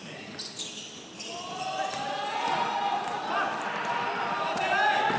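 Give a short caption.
Indoor basketball game: the ball bouncing and thuds and squeaks of play on a hardwood gym floor, echoing in the hall.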